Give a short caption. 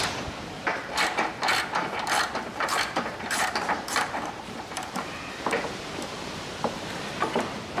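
Ratchet wrench clicking in short irregular runs as it turns a bolt through a socket on a universal joint, undoing the fastening of the windscreen washer reservoir.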